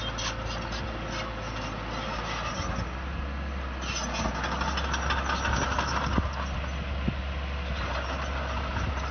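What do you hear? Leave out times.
Heavy diesel earthmoving machinery, a bulldozer and dump trucks, running steadily under load.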